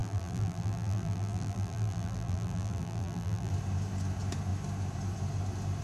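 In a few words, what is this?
hum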